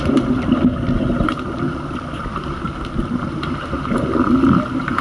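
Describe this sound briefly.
Pool water heard underwater as a continuous muffled rumble, with scattered sharp clicks and knocks from the underwater hockey sticks and puck on the pool floor, over a steady hum.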